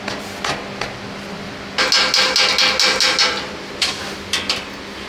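Rusty steel panels of a 37mm tank ammunition rack knocking and clanking as they are handled and fitted together. A few single knocks, then a quick run of about eight metallic clatters in the middle, then a few more knocks.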